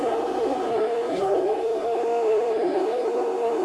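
Supercharged 6.2-litre Hemi V8 of a 2015 Dodge Challenger SRT Hellcat running at a steady idle with a pitched, even note; the note briefly wavers about one and a half seconds in.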